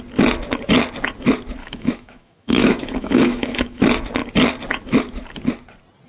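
A person chewing crunchy food: loud crunches, about two a second, in two bouts with a short pause a little over one and a half seconds in, stopping about five and a half seconds in.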